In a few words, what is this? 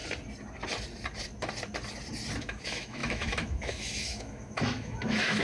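printer paper tray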